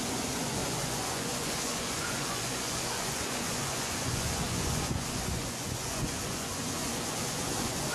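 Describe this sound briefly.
Waterfall pouring down a rock wall into a pool, a steady rush of falling water.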